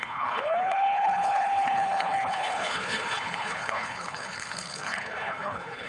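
A man's voice over the arena loudspeakers stretching one word into a long call: it slides up, holds one note for about two seconds, then falls away. Crowd noise runs underneath.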